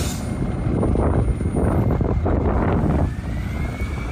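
Mack MRU rear-loader garbage truck's diesel engine pulling away and fading as it moves off, with a brief hiss right at the start.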